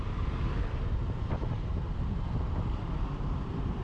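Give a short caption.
Motorcycle riding through city traffic: a steady engine and road rumble.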